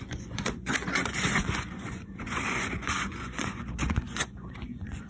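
Paper being handled: a budget sheet slid out of a paper envelope among banknotes, a run of crisp rustles, scrapes and sharp clicks.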